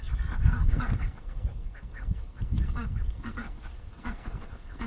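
Farmyard poultry calling: many short calls repeated throughout, over a low rumble.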